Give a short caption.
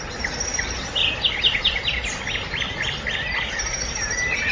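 Small songbirds chirping and singing in short, fast trills again and again, over a steady low outdoor background noise.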